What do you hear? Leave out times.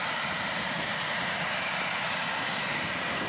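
Boeing 737-800's twin CFM56-7B turbofan engines running at taxi power as the jet taxis: a steady whine that wavers slightly in pitch over a constant rushing noise.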